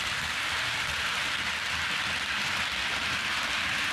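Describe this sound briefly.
HO scale model train running on its track.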